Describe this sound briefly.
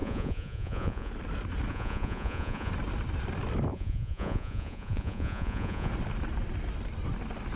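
Mountain bike riding fast down a dirt trail: constant wind buffeting the microphone over the tyres rumbling on the dirt, with the bike rattling and knocking over bumps.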